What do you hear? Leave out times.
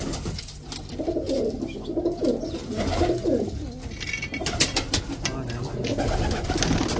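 Several domestic pigeons cooing over and over in a small loft, a low throaty warble, with a few brief higher-pitched chirps now and then.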